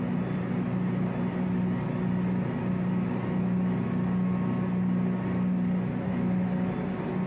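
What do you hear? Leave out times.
Sawdust grinding machines and their cyclone blowers running steadily, a loud constant mechanical hum with a strong low drone.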